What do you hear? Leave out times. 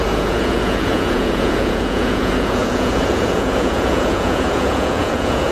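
Loud, steady din of a tugboat engine room with its diesel engines running, with a thin high whine held throughout.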